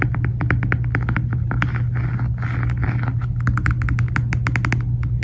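Quick irregular clicks and taps with scratchy rustles in between, like packaging being handled during an unboxing, over a low steady hum; the sound cuts off abruptly near the end.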